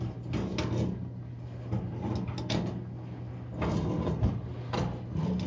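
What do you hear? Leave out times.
Tongue-and-groove pliers (Channellock) clanking and scraping on a metal sink drain nut, in irregular knocks as the nut is worked loose. A steady low hum runs underneath.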